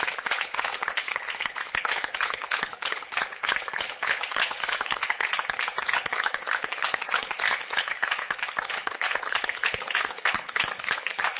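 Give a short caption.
A long, steady round of applause from a studio group clapping together.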